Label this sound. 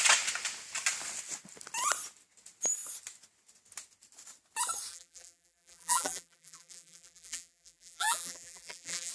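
dog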